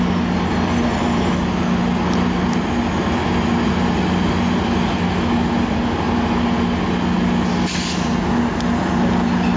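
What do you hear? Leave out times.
Diesel locomotives idling, a steady loud hum with two constant low tones: Amtrak EMD F59PHI units standing at the platform.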